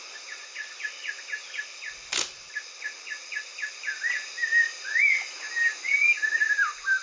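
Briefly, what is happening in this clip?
Forest birds calling: a rapid, continuous run of short chirps and whistled notes.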